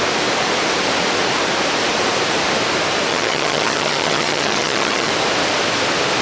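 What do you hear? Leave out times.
Steady rushing of a wide, low waterfall pouring over a stepped rock ledge into a shallow creek.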